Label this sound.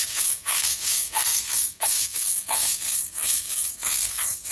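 broom scrubbing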